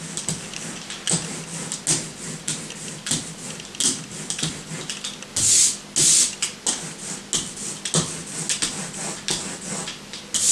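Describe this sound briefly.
Hand ink brayer rolling back and forth over an inked linoleum block. Each stroke gives a brief hiss with many small ticks, and the strokes come at irregular intervals.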